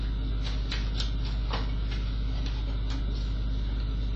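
Light clicks and ticks of tarot cards being handled as a card is drawn and laid on the spread, a few scattered clicks in the first three seconds, over a steady low hum.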